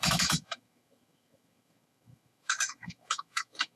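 Computer keyboard keystrokes: a quick burst of several clicks just after the start, a pause, then about half a dozen separate clicks in the second half.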